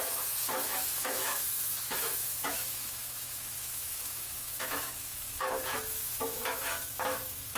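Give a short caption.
Onions, garlic, drained Rotel tomatoes and green chilies, with seasoned alligator meat beside them, sizzling on a Blackstone steel flat-top griddle.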